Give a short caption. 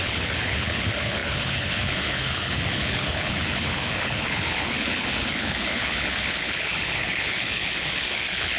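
Märklin HO Class 23 model steam locomotive running along metal track: a steady mechanical whirr of its electric motor and gears, with wheel noise on the rails.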